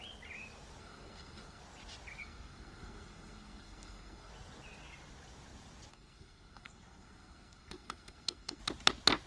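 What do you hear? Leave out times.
Scattered bird chirps over quiet outdoor ambience.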